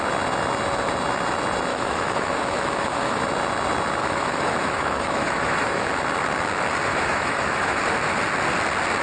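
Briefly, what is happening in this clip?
Airflow rushing steadily over a camera riding on a flying RC plane, with the even hum of the plane's motor and propeller.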